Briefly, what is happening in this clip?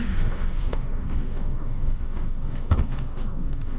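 Computer keyboard typing and clicking.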